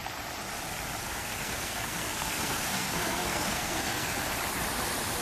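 Decorative fountain with several water jets arcing into a basin, splashing steadily, growing gradually louder.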